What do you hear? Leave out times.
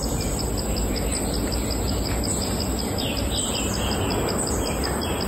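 A steady high-pitched insect chorus from the forest, with birds calling now and then over it and a low steady rumble underneath.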